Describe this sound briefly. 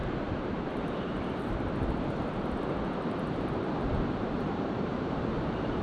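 Steady wind rushing over the microphone, mixed with the wash of surf breaking on the beach.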